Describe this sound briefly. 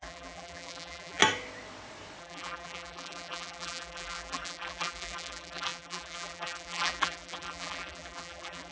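A pastry brush dabbing melted butter over a cooked katmer flatbread on a griddle pan: a run of soft, quick strokes, with a few sharper knocks.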